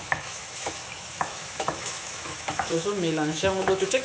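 Okra and onions sizzling in hot oil in a stainless steel pan while being stirred with a spatula, which clicks against the pan several times. A voice-like sound comes in during the second half.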